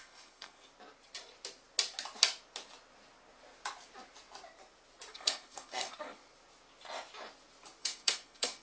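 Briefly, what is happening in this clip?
Irregular sharp clicks and taps, single and in small clusters, from a pet carrion crow moving about on its perch: claws and bill on a metal tray and a wooden board.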